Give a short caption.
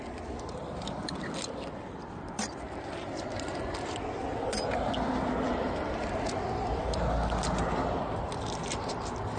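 A road vehicle approaching and passing.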